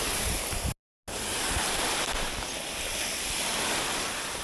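Small waves breaking on a sandy beach, with wind on the microphone. The sound cuts out completely for a moment just after half a second in, then the surf and wind carry on.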